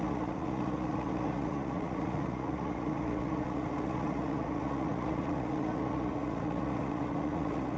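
Small engine of a homemade rail speeder running at a steady pitch while the cart rolls along the track.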